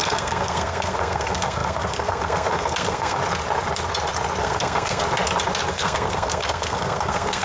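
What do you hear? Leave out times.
Wood fire crackling in a fireplace: a steady hiss with frequent, irregular sharp pops and snaps.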